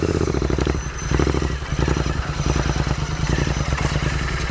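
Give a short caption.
Royal Enfield Continental GT 650's 648 cc parallel-twin engine running as the motorcycle is ridden on a dirt track.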